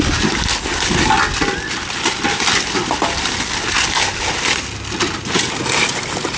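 Dry Maggi instant noodle blocks being crushed by hand, with plastic noodle packets crinkling as they are opened: irregular crunching and crackling.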